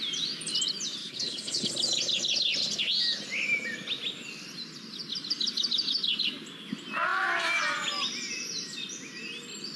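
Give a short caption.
Several wild birds calling and singing, with fast high trills and repeated lower whistled notes over a steady background hiss.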